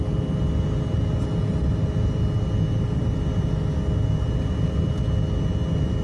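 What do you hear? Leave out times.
Steady cabin roar of an Embraer 175's GE CF34-8E turbofans and airflow during the climb after takeoff, heard from inside the cabin.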